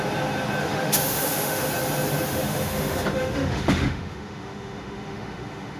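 MTR M-Train at a station stop: a steady door-closing warning tone sounds over the train's hum, with a hiss starting about half a second in. The doors shut with a thud about three and a half seconds in, after which the hum is quieter and duller.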